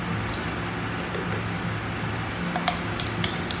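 A metal spoon scraping thick tempoyak paste out of a plastic bottle, with a few light clicks and taps of the spoon against it, over a steady low hum.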